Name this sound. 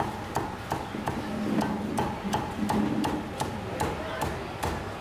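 chopping block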